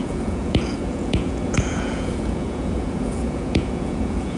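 Four short, sharp clicks, the first three within about a second and the last near the end, over a faint steady room hum.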